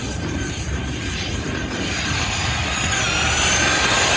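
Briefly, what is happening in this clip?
Traxxas RC car driving at full speed, its electric motor whining.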